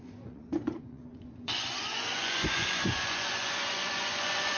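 Electric angle grinder switched on about one and a half seconds in, its motor whining up to full speed and then running steadily, not yet cutting into the compressor shell. A brief knock comes just before it starts.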